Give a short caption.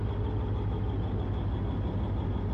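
AS-90 self-propelled gun's diesel engine running steadily while the barrel is laid onto its target, with a thin steady high whine over the engine hum.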